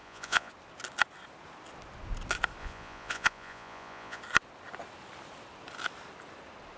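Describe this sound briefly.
Knife slicing a red onion on a small cutting board: a run of irregular sharp knocks as the blade cuts through and meets the board, some coming in quick pairs.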